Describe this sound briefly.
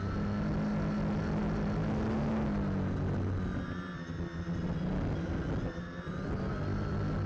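Quadcopter's electric motors and propellers buzzing in flight, heard from the camera on the airframe, the pitch shifting up and down as the throttle changes.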